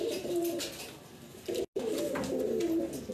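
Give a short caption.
Domestic pigeons cooing, a continuous low burbling from several birds at once.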